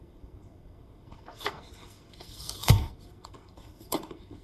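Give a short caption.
Paperback book being handled: paper rustling and pages riffling.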